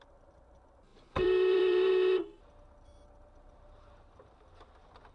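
A car horn sounds once, a single steady honk lasting about a second, over a faint hum from inside the car.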